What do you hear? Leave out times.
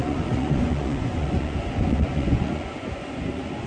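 Double-deck electric suburban train running past close by along the platform: a hum over the rumble of wheels on rails, with occasional knocks.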